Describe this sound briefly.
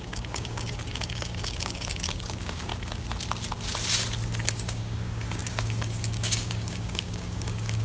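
Rabbit chewing oat hay: a quick run of faint, crisp crunching clicks as the stalks are bitten and ground.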